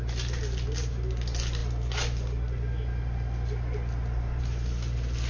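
Foil wrappers of Topps Chrome baseball card packs crinkling and tearing as they are opened by hand, in a few short scattered rustles. Underneath runs a steady low electrical hum.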